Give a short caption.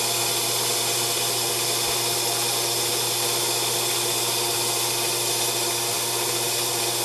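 Grizzly G0602 metal lathe under CNC control taking a heavy cut in aluminium stock: the spindle and motor run with a steady hum and cutting noise as the tool turns a fillet. It is a "monster cut" that throws thick chips, because too much of the fillet program's shallow opening passes was deleted and the first pass cuts too deep.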